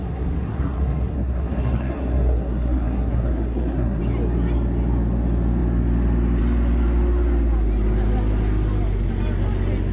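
Engine of a ride-on land train running steadily as it tows its passenger carriages past. It is loudest as the locomotive comes close, about seven or seven and a half seconds in, and its note changes shortly after as it goes by.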